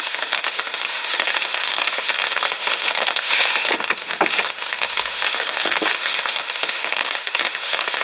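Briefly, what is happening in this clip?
Thin dry twigs and small branches being snapped and handled by hand, a dense run of irregular cracks and crackling, over a steady patter of rain on the forest floor.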